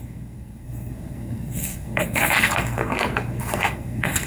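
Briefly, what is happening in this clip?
A wooden pencil scraping, rolling and tapping on paper over a tabletop as a cat bats it with its paws, with light rustling of the paper.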